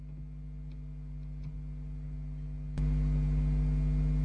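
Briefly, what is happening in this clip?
Steady low hum made of several fixed tones, with no owl calls.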